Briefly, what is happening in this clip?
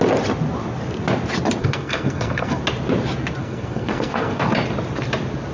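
Metal A/C liquid line clicking and knocking against the body panels and inner fender of a Hummer H2 as it is snaked down into place: a run of irregular knocks and scrapes.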